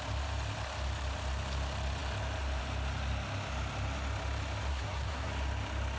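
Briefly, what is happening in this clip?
New Holland 3630 TX Super tractors' three-cylinder diesel engines running under load while pulling rotary tillers through the soil.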